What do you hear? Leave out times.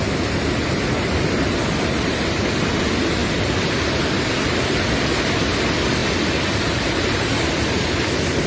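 Steady rushing of a fast, muddy river swollen with monsoon rain, close by.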